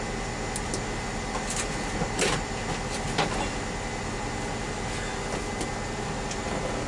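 Tools and small objects being handled and set down while searching for a tool: a few light clicks and knocks, the loudest about two and a half seconds in and another about a second later, over a faint steady hum.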